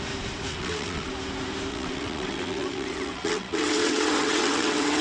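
Union Pacific Big Boy 4014's chime steam whistle sounding a long blast of several notes at once, breaking off briefly just before three and a half seconds in and coming back louder. Freight cars rumble by on the other track under it.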